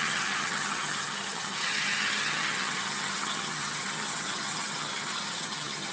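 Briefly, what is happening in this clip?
Bacon and ham sizzling on a hot flat-top griddle.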